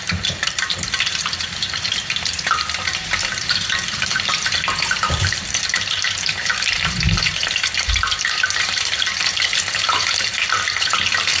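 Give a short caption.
Battered pieces of salt cod (baccalà) deep-frying in a steel pot of oil, giving a steady crackling sizzle.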